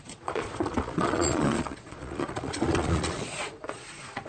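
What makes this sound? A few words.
brake line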